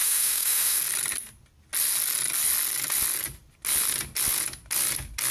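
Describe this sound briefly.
Socket ratchet wrench clicking as it undoes the nut on a car battery's positive terminal stud.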